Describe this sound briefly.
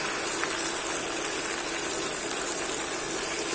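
Sheep head pieces sizzling steadily in oil and curry spice paste in a frying pan as they are stirred with a wooden spoon.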